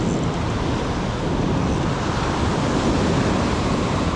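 Surf breaking and washing up a sandy beach, a steady rush of noise, with wind buffeting the microphone.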